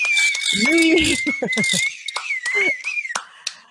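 A person clapping hands in celebration, with a short burst of cheering or laughing voice about a second in, over a steady high tone that stops a little after three seconds.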